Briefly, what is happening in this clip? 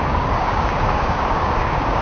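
Steady rush of flowing river water, an even hiss with a low, uneven rumble beneath it from wind on the microphone.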